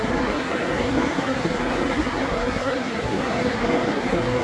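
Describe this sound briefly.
Steady hum of a bee wintering room, the wintering colonies and the room's ventilation fans together.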